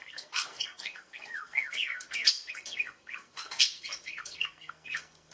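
Cockatiels chirping and whistling in a rapid run of short calls, some gliding down and back up in pitch.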